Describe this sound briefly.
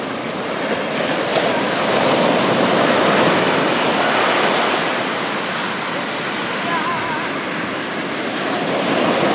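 Ocean surf breaking on a beach.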